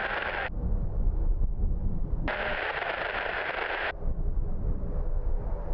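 Radio hiss that switches on and off abruptly, once at the start and again for about two seconds in the middle, over a steady low rumble from the ATR 72-500 turboprop rolling out on the runway and the wind.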